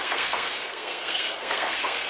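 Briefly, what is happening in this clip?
Freight train of bogie hopper wagons passing close by, the wheels clattering over the rail joints in a rapid, repeating clickety-clack.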